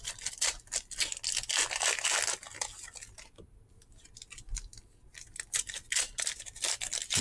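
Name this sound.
card pack wrapper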